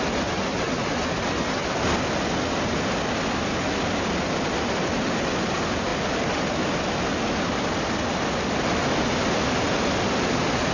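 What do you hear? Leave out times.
Waterfall on the Krka river.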